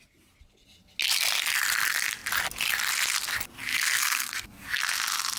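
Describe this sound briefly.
Crispy slime bowls, molded in ruffled silicone cups, squeezed and crumpled in both hands: the hardened crust crackles and crunches as it breaks into flakes.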